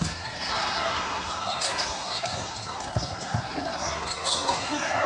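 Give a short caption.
Volleyball game in a large indoor hall: players' voices calling and chatting, with a few sharp thumps of the ball being hit or striking the court.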